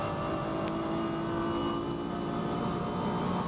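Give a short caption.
BMW E36 M3 Evo race car's 3.2-litre straight-six under full race load, heard from inside the cabin.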